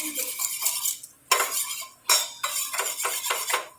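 Steel spoon scraping and clinking against the inside of a small stainless-steel pot while stirring a sugar and lemon-juice syrup. A run of scraping at first, then about half a dozen separate strokes, roughly three a second.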